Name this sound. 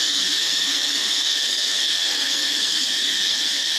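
insects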